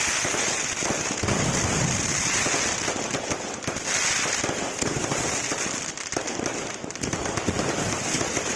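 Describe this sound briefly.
Fireworks display: a continuous barrage of aerial shell bursts, bangs and crackling stars, with hardly a pause.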